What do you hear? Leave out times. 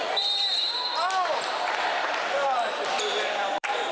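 Indoor basketball game: sneakers squeaking on the hardwood court, the ball bouncing, and voices from players and spectators echoing through the gym.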